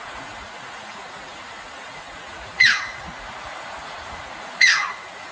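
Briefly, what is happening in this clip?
A bird calling: five short, sharp calls, each dropping quickly in pitch, spaced unevenly over a steady rush of flowing water.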